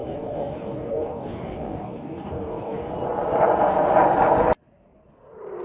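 Jet noise from F-16 fighters flying a formation loop, a steady rushing noise that grows louder toward the fourth second, then cuts off abruptly. After a moment of quiet, jet noise swells up again near the end.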